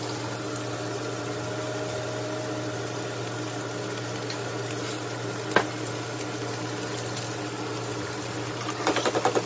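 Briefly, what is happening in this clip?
Raw eggs and milk being beaten in a plastic container.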